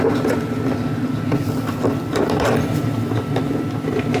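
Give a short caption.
A cardboard box handled and its plastic tab clip worked open: scattered clicks, taps and short scraping rustles.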